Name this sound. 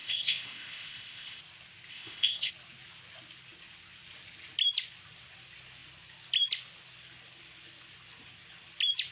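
songbird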